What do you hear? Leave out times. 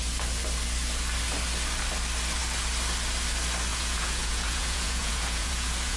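Ground pork and diced vegetables sizzling faintly in a wok: a steady, even hiss with a few faint ticks early on as the spaghetti sauce is squeezed in.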